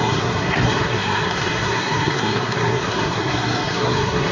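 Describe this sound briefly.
Steady low background rumble.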